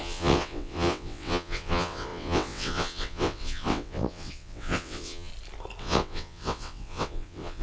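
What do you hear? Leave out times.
Frozen ice being bitten and chewed.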